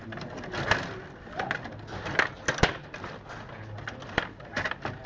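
Stiga Play Off table hockey game in play: irregular clicks and sharp knocks as the rod-controlled plastic players strike the puck and the rods rattle in the table.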